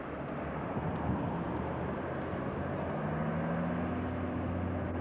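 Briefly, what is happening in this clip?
Motor vehicle engine and road noise from a moving vehicle. The engine note rises and holds a few times as it accelerates through the gears.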